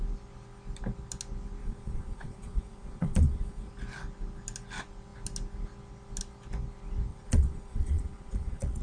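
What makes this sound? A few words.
computer mouse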